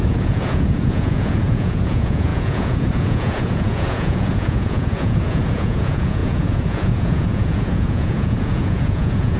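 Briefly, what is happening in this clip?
Steady wind buffeting and road rumble from a moving car, picked up by an action camera mounted on its outside, loudest in the low rumble.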